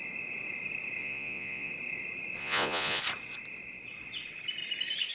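Crickets chirping steadily as a night ambience, with a brief rush of noise about two and a half seconds in. Birds begin chirping near the end.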